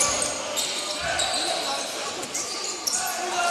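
Court sound of a live basketball game in a large hall: a basketball dribbled on the hardwood floor, with faint voices from the stands.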